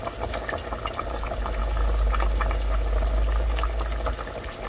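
Pot of beef seaweed soup (miyeokguk) at a full boil, bubbling with many small irregular pops. A low rumble runs under it from about a second in until near the end.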